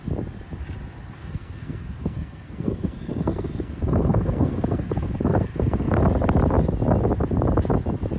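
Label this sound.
wind noise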